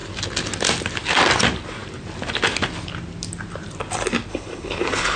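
A person eating McDonald's french fries close to the microphone: scattered short bites and chewing noises.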